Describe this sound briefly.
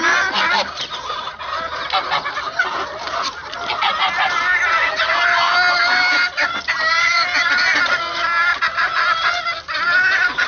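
A flock of chickens clucking continuously, many calls overlapping.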